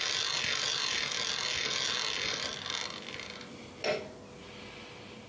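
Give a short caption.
Two clicks.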